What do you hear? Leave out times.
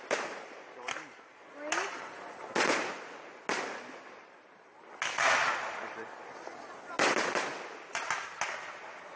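Fireworks display.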